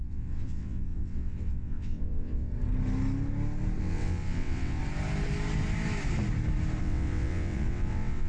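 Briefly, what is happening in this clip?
Porsche Cayenne V8 with straight-piped exhaust and no muffler, heard from inside the cabin while driving.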